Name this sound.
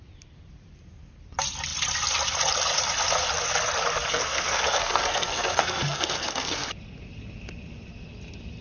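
pouring water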